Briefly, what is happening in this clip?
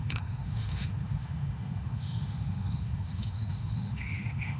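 Birds chirping in short, repeated calls over a steady low rumble of outdoor background noise.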